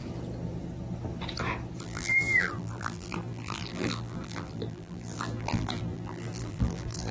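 Siberian husky mouthing and nibbling close to the microphone: scattered small clicks and smacks. About two seconds in comes one short high whine that drops in pitch.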